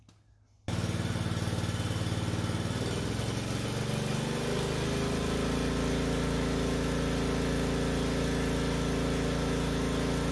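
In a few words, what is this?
lawn mower engine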